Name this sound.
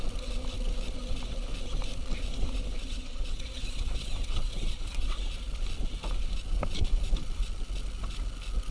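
wind and water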